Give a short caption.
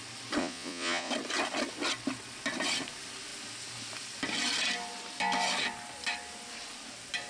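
Metal ladle stirring and scraping a tomato, curd and green chilli masala around a large metal pot, repeated irregular scrapes over a steady sizzle of frying.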